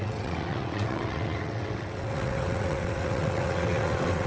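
A car's engine running with a steady low rumble, joined by a steady higher hum about two seconds in.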